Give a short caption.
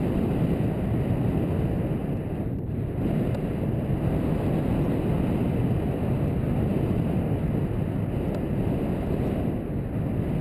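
Steady, loud rush of airflow buffeting the microphone of a camera mounted on a tandem hang glider in gliding flight.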